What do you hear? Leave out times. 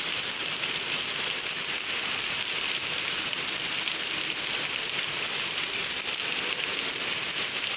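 Heavy rain pouring down steadily onto a yard, an even hiss of rain hitting the ground without let-up.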